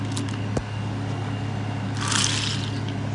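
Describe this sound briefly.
Toy trains being handled on a wooden railway layout.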